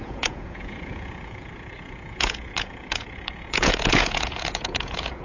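Bicycle rolling over rough pavement: a low rumble with irregular sharp clicks and knocks from the bike and its handlebar-mounted camera, the loudest cluster about four seconds in.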